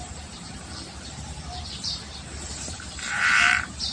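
A short animal cry, under a second long, about three seconds in, with a few faint short chirps before it.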